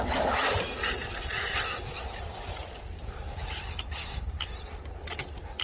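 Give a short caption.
Electric 1/7-scale rally RC car on 6S battery power drifting on a loose dirt path: its tyres scrabble and slide on the grit over a rattling drivetrain.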